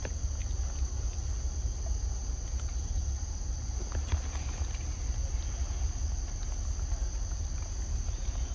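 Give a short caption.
Steady high-pitched drone of forest insects, over a constant low rumble, with a few faint short chirps.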